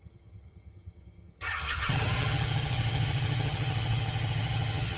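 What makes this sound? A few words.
motorcycle engine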